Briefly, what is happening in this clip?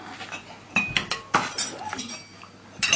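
Metal serving spoon clinking and scraping against ceramic plates and a serving tray as pasta is dished out, a run of sharp clinks, a few of them ringing briefly.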